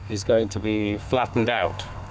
Eddleston, Scottish Borders, UK - Eddleston Remeandering, Ecohydrologist - A Bowden Smith
Field interview with ecohydrologist Andrew Bowden Smith on the Eddleston Water near Peebles. Andrew works for a team who are restoring meanders to a stretch of river which was artificially straightened in the 19th century. This is an experimental project aimed partly at flood mitigation and also to meet the EU's Water Framework Directive. He talks about the challenges of designing a riverbed to emulate the waterflow of a natural river. Google map shows the straight water course, which now has several meanders and looks very different!